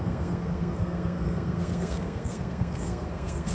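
Short, faint high-pitched chirps repeating about twice a second over a steady low hum, with a couple of brief rustles.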